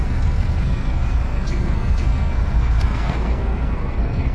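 Steady low engine and road rumble heard from inside a minibus taxi.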